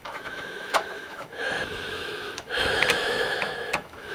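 A person breathing audibly in several long breaths, with a few faint metallic clicks from a socket extension as a spark plug is turned in by hand.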